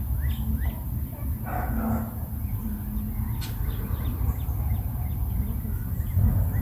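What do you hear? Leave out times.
Small birds chirping: a running series of short, falling chirps over a steady low rumble, with a couple of faint clicks.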